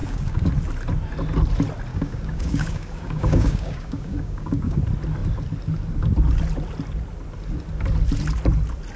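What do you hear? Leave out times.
Wind buffeting the camera microphone, with water slapping and knocking irregularly against the hull of a Hobie fishing kayak.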